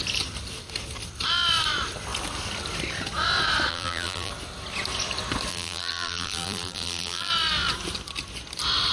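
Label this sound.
crow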